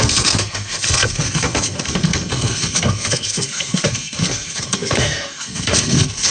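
Scattered small clicks, scrapes and rustles of hand work on a metal fitting: a CSST flexible gas line's nut being hand-threaded onto a gas valve fitting, with clothing and hose handling noise.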